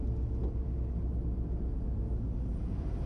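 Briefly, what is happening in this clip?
Airliner engine noise at the open cabin door and boarding stairs.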